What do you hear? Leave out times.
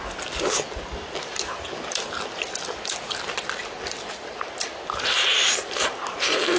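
A person eating: chewing and biting.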